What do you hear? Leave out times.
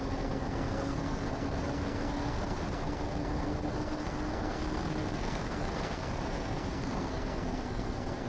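Sport motorcycle cruising at highway speed under heavy wind rush.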